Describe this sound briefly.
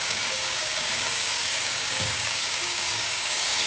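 Pork ribs sizzling steadily as they fry in a hot pan, while a metal spatula stirs and turns them, scraping and clinking sharply against the pan now and then.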